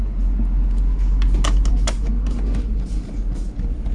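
Small, irregular clicks and ticks of a hand screwdriver turning small screws into a laptop's plastic bottom chassis, over a steady low hum.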